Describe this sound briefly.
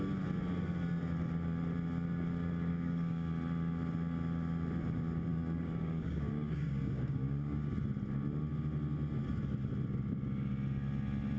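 Antique Ski-Doo snowmobile's two-stroke engine running under way. Its pitch holds steady with a few brief dips.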